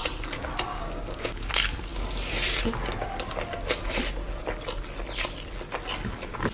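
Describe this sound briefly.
Close-miked chewing of soft biryani rice and meat eaten by hand, with many short sharp mouth clicks throughout.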